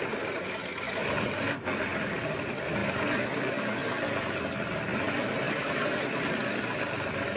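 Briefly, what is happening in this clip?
Heavy vehicle engines running under load in a tank-versus-tractor tug of war: a tracked armoured vehicle's engine and a tractor's, with crowd voices.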